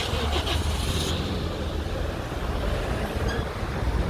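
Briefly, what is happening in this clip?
Street traffic noise: a steady low rumble of road vehicles.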